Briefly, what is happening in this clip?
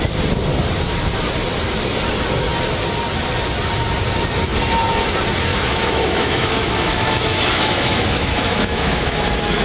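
Jet aircraft engine noise on an airport apron: a steady rumble with a thin, high whine that slowly falls in pitch.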